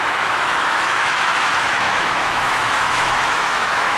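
Distant jet engines of a landing airliner: a steady, even rush with no distinct pitch.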